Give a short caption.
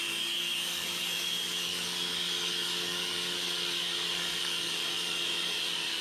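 Angle grinder motor running steadily at full speed with a high whine, driving a blade inside a plastic bucket that grinds dry rice husks into powder.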